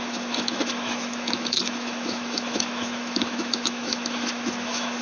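Small metal screws clicking and tapping against the plastic of an AR-15 handguard as they are set by hand into its holes to mount a rail, with one sharper click about one and a half seconds in.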